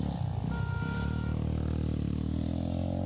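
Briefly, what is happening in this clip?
Small vehicle engines idling.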